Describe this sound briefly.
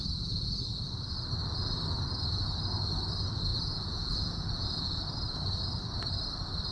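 Steady chorus of crickets, a continuous high trilling.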